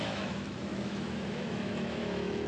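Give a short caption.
ATV engine running and revving.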